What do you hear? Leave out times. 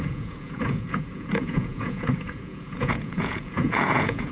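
Musto Skiff's hull rushing through choppy water at speed, with frequent short slaps and splashes of spray. Wind buffets the deck-mounted camera's microphone throughout.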